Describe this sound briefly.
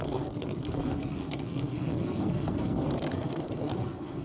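Mountain bike riding over a rough dirt and gravel trail, heard from a camera on the bike: a steady rumble of knobby tyres on the dirt with frequent clicks and rattles from the bike and loose stones, and some wind on the microphone.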